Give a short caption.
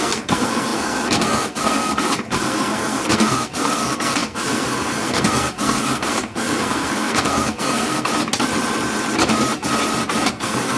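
Printer printing continuously: a steady mechanical whir broken by many brief pauses.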